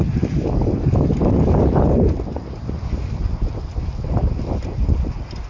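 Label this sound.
wind noise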